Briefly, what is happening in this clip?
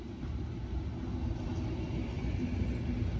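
Regional passenger train with an E464 electric locomotive rolling past at close range: a steady rumble and wheel clatter over the rails.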